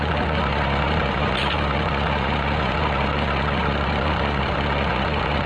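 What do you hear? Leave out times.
Engine of a homemade backhoe idling steadily, heard up close in the engine bay.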